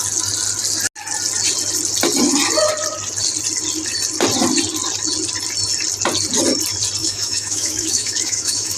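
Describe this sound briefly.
Chicken pieces frying in oil in a pan: a steady sizzling hiss with faint crackles.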